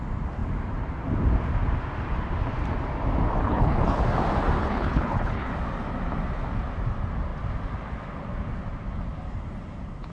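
A vehicle passing on the street, its noise swelling to a peak about four seconds in and then fading away. Wind rumbles on the microphone underneath.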